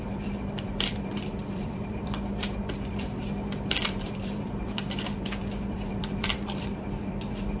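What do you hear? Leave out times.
Tarot cards being shuffled by hand: a long run of irregular light clicks and flicks as the cards slide and tap together, with a few sharper snaps, over a steady low hum.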